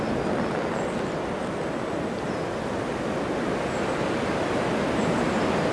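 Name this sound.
ambient noise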